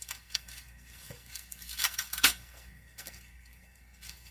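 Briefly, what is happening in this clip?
Food-prep handling sounds: crisp tearing and crackling of fresh lettuce leaves handled in a plastic colander.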